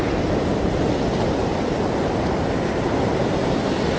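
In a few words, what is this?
ocean waves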